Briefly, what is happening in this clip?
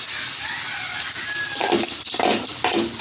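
Batter fritters frying in hot oil in a wok.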